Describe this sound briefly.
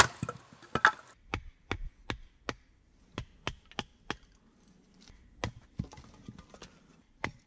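Splitting kindling with a wooden baton and blade.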